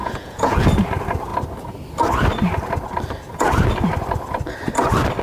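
Gasoline push lawn mower being pull-started four times, about a second and a half apart: each pull of the recoil cord spins the engine briefly, but it does not catch and run.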